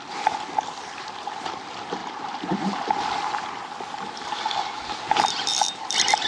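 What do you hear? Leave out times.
Water lapping and gurgling against a fishing kayak's hull as it moves, over a steady hum.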